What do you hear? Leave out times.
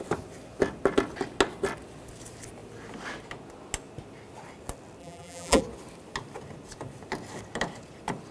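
Irregular plastic clicks, snaps and taps from a trim tool prying plastic push-pin retainers out of a car's radiator-support cover, with the loosened pins and plastic panel being handled. The clicks come in scattered runs with a few quieter pauses.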